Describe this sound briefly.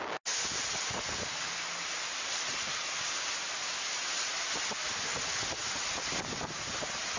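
Hurricane wind and heavy rain: a steady rushing hiss, with wind buffeting the microphone.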